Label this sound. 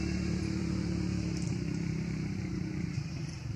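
engine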